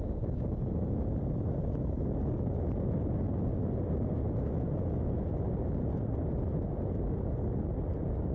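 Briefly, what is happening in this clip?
Yamaha V-Max 1200's V4 engine running at a steady cruise, mixed with heavy wind noise on the microphone. It stays loud and even throughout, without revving up or down.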